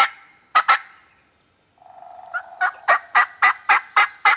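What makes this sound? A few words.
turkey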